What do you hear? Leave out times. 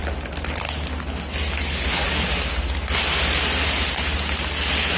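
A raccoon rummaging in a crinkly foil-lined snack bag with its face and paws.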